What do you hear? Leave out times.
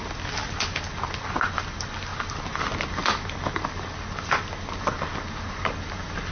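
Extra-long latex gloves being handled, rubbed and stretched, giving irregular crinkling and crackling with scattered sharp clicks, a few much louder than the rest.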